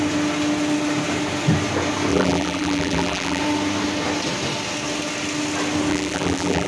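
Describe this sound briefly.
Stand-type autofeeder block-making machine running: its belt conveyor and geared electric motors give a steady mechanical hum with rattling and a few small knocks.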